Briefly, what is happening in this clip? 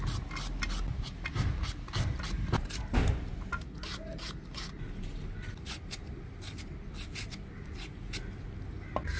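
A kitchen knife slicing jackfruit bulbs into thin strips by hand, a quick, irregular run of short, sharp cutting strokes.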